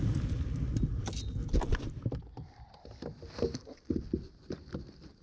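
Knocking and clattering aboard a fishing boat. A low rumble lasts about two and a half seconds and ends in two loud knocks, then scattered lighter clicks and knocks follow.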